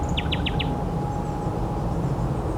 Hauptstraße, Berlin, Germany - Nightingale with heavy traffic
I'm surprised how close to the busy Hauptstrasse this Nightingale is prepared to live.